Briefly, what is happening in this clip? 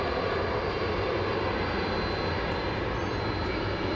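Jet airliner engines at takeoff power.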